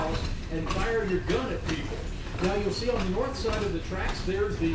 Grant Township, Dickinson County, near 2200 Avenue, Abilene, KS, USA - Abilene & Smoky Valley Railroad (Return Trip)
Heading west, returning to the depot in Abilene, after a trip to Enterprise. Riding on an excursion train: inside a 1902 wooden KATY (Missouri-Kansas-Texas Railroad) passenger car, pulled by a 1945 ALCO S-1 diesel engine (former Hutchinson & Northern RR). Host Steve Smethers provides local history. Right mic placed near open window. Stereo mics (Audiotalaia-Primo ECM 172), recorded via Olympus LS-10.